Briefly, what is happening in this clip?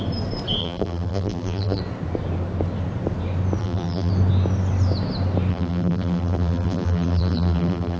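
Songbirds chirping, with short repeated notes and quick descending whistles.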